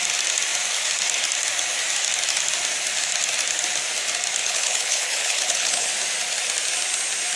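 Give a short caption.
KATO model trains running along the track.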